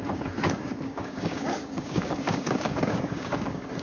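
A scooter being pushed along a dry dirt track, with irregular crunching of tyres and footsteps on the dirt over a steady low engine hum.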